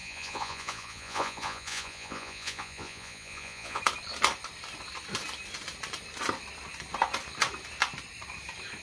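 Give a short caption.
Several dogs eating together from one shared bowl: a busy, irregular run of short smacking and chewing clicks.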